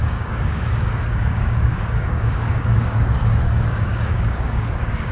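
Steady low outdoor rumble with no distinct events, and a faint thin high whine held above it.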